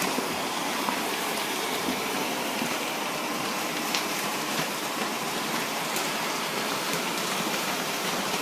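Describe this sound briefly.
Built-in blower fan of an airblown inflatable switching on and running steadily, a constant rush of air as the figure fills.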